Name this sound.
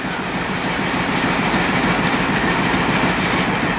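locomotive drain valve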